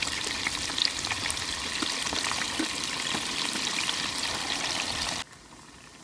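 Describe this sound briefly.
Hot oil crackling and sizzling as battered banana and sweet potato pieces deep-fry in a small pot, with many small pops.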